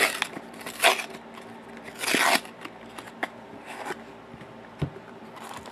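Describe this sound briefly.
Small cardboard trading card box being opened and handled: several short rustling, scraping bursts as the flaps are worked and the stack of cards in its paper wrap slides out.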